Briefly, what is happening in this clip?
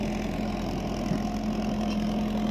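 Solis 5515 tractor's diesel engine running steadily under load as it pulls a mouldboard plough through the soil.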